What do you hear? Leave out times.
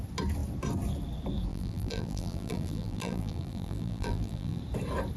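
Black plastic slotted spatula stirring and folding cooked rice and lentils in a stone-coated pot, with irregular light clicks and scrapes of the spatula against the pot.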